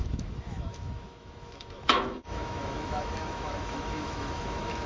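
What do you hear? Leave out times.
An uneven low rumble.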